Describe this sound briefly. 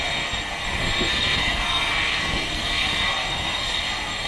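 Airbus A310-308 jet engines running at low taxi power while the airliner rolls slowly along the taxiway: a steady high whine over a low rumble.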